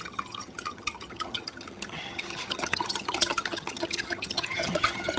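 Chicha de jora trickling and dripping from a squeezed cloth strainer of corn mash into a bucket of liquid: many quick, irregular drips and small splashes.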